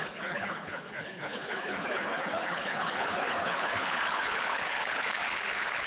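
Studio audience laughing after a joke, breaking into steady applause about two and a half seconds in.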